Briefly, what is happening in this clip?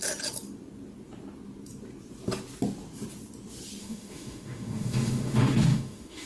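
Metal parts of a lightsaber hilt clicking and knocking as they are handled and taken apart.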